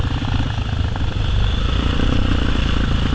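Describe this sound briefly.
Tao Tao TBR7 dirt bike's single-cylinder engine running steadily at low trail speed, with clatter from the bike over rough ground.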